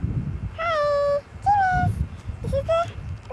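A baby's high-pitched vocalizing: a few short calls, each held at a steady pitch for about half a second, starting about half a second in. They sound over a low rumble of wind or handling noise on the camcorder microphone.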